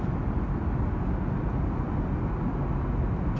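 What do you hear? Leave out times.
Steady low rumble of an Airbus A380's cabin.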